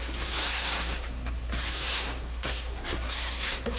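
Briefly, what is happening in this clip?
Crepe paper rustling and crinkling as it is handled and smoothed, with a few light clicks of the cards being moved. A steady low hum runs underneath.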